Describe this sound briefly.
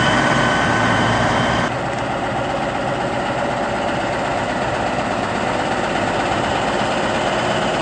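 Heavy truck engine running as a tandem-axle wrecker drives by slowly, growing louder as it approaches.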